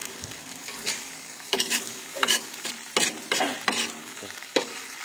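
Metal spatula scraping and tapping on a hot barbecue griddle plate while chicken pieces and vegetables are stirred and turned, with a steady sizzle of the food frying underneath. The scrapes come irregularly, roughly a dozen of them.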